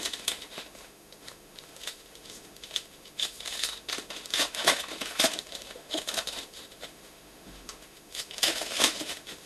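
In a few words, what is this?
foil wrapper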